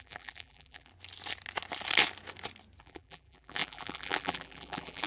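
Foil wrapper of a Dinosaur King trading-card pack crinkling and tearing open by hand, in irregular crackles, loudest about one and a half seconds in and again near the end.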